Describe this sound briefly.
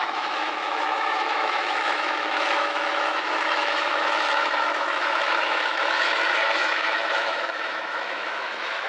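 Gyroplane's engine and pusher propeller droning in a display flypast: a steady drone with a slight waver in pitch.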